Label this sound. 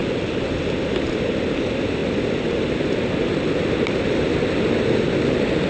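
creek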